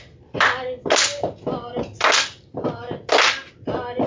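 Step-team routine: sharp hand claps and body slaps in a steady rhythm, about one every half second with every other hit louder, and short chanted voices between the hits.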